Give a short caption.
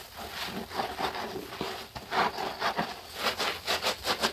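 A large foam sponge loaded with thick soapy paste being squeezed and kneaded in rubber-gloved hands: wet squelching and crackling suds in irregular bursts, with short pauses between squeezes.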